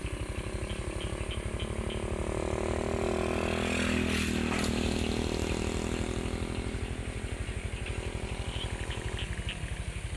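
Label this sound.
traffic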